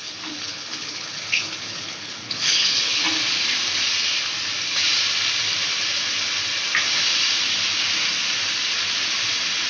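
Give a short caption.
Sardines shallow-frying in oil on a cast-iron tawa.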